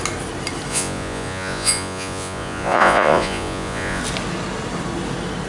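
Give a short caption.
Small china ramekins clinking and clattering against a glass mixing bowl as ingredients are tipped and scraped in.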